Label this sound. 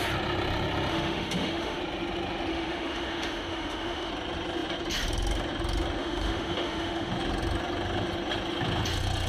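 tractor engine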